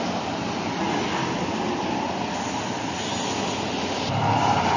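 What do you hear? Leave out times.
Heavy trucks and other road traffic passing close by on a multi-lane highway.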